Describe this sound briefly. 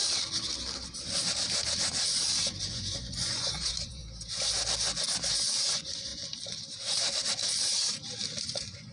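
Dry cement powder rubbed and sifted through fingers in a plastic bowl, a soft continuous hiss.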